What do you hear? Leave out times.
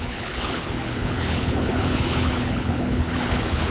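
Fishing boat's motor running steadily at trolling speed, with wind buffeting the microphone and water rushing along the hull.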